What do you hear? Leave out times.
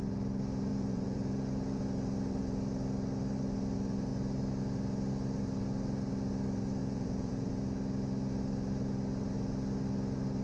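Cirrus SR22's six-cylinder Continental piston engine and propeller droning steadily inside the cabin, at climb power, with an even, unchanging pitch.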